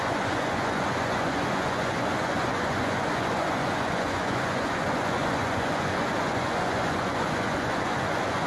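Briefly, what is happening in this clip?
Rain-swollen forest creek rushing and splashing steadily down a rocky cascade.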